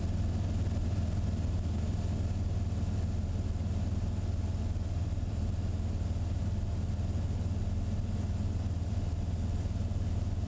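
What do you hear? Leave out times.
Zenith CH701 light aircraft's engine and propeller running steadily in flight, a low, even drone heard from inside the cabin.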